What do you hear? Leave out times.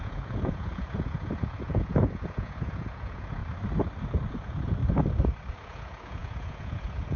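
A 1994 Ford L8000 floater spray truck's engine running as the truck drives around.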